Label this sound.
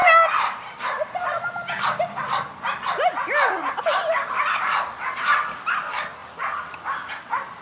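dog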